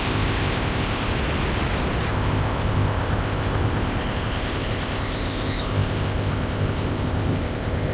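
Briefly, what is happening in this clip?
Steady rush of wind and engine noise from a Cessna 172 with its four-cylinder engine running, moving fast along the runway, heard through a camera mounted outside the airframe under the wing.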